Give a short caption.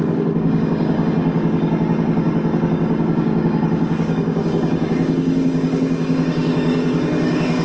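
Subaru STI's freshly rebuilt 2.5-litre turbocharged flat-four (EJ257 on an IAG stage 3 solid-deck block) idling steadily in its first minutes of running after the rebuild.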